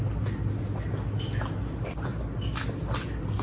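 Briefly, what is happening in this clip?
A person eating rice and curry close to the microphone: wet squishing, smacking and chewing in short clicks, over a steady low hum.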